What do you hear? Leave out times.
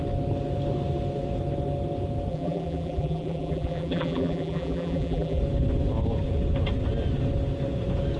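An electric trolling motor's steady whine, two tones.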